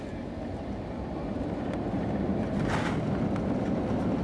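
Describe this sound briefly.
Cabin noise of an IndiGo Airbus A320-family jet landing: steady engine and airflow noise.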